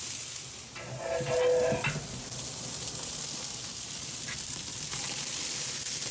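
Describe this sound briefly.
Thick tomahawk ribeye steaks sizzling steadily on the grate over hot charcoal, with a few short louder sounds as the steaks are handled.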